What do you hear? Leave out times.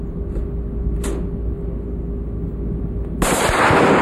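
Two loud bursts of gunfire over a lake.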